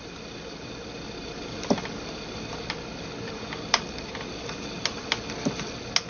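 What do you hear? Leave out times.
Hands pressing a felt flower onto the inside of a train case lid, making light clicks and taps against the case.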